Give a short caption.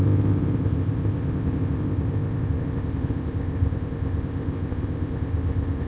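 Old snowmobile's two-stroke engine.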